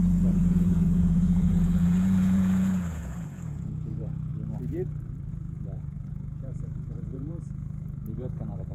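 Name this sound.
all-terrain vehicle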